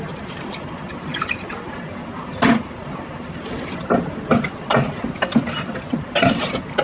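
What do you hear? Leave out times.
Metal spoon stirring barley grits and gram flour in a stainless steel bowl as buttermilk is worked in, with faint, irregular clinks and scrapes against the bowl.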